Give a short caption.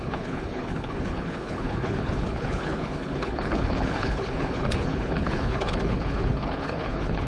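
Steady wind buffeting on the microphone and tyre rumble from a bicycle rolling along an asphalt bike path, with a few faint clicks.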